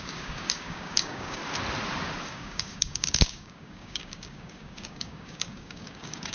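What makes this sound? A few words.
campfire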